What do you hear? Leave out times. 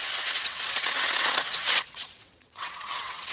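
Stihl cordless pruner, a small handheld chainsaw, cutting through woody multiflora rose canes at ground level.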